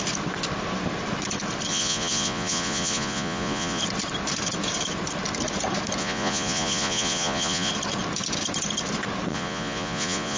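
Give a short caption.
Potatoes being peeled with a metal Y-shaped peeler: quick repeated scraping strokes in runs, with short pauses between runs.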